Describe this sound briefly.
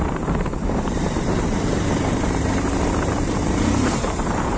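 Motorcycle riding along at road speed: the engine running under steady wind noise on the microphone.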